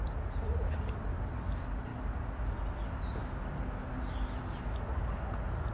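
Chickens pecking feed from a plastic bowl: scattered faint clicks of beaks on the bowl over a steady low rumble, with faint bird chirps about halfway through.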